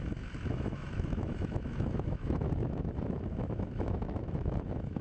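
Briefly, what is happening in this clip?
Off-road trophy truck racing toward and past.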